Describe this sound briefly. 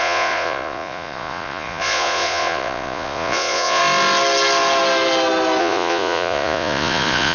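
A diesel locomotive's multi-chime air horn blows a long blast, a short one and another long one.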